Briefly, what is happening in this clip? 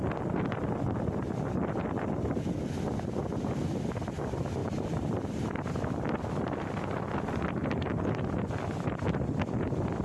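Wind buffeting the microphone steadily, over the noise of rough sea surf breaking on the beach.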